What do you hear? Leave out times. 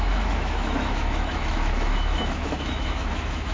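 Dump truck's diesel engine running with a steady low rumble as the loaded-out truck pulls away.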